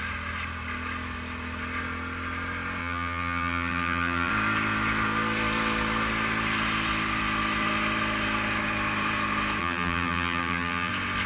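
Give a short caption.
ATV engine running while driving along a gravel trail, heard from on board.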